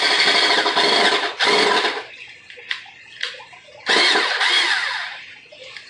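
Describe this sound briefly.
Cordless drill running in two short bursts.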